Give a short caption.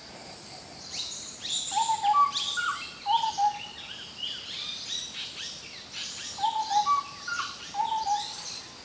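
Indian scimitar babbler calling.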